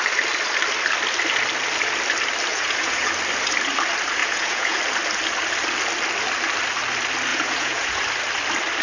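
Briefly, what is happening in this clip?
Steady hiss of rainwater runoff flowing across a flooded street.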